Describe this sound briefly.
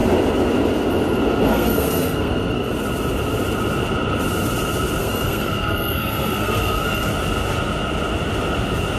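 New York City subway train pulling out along the platform.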